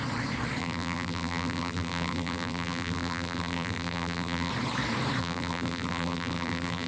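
Steady outdoor background noise: an even hum and hiss with no distinct events.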